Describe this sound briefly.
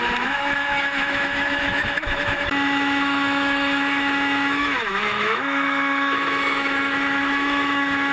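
Pro Boat radio-controlled speedboat's motor running at high speed with a steady whine over the rush of water; its pitch dips briefly and recovers several times.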